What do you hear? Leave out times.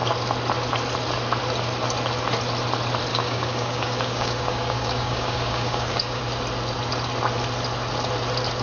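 Tapioca dough patties (cireng) deep-frying in hot oil in a wok: a steady sizzle over a constant low hum.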